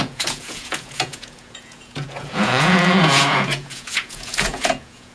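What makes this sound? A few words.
twine squeak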